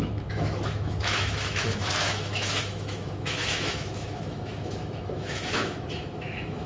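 A few short rustling, brushing noises over a steady low hum: close handling and clothing noise.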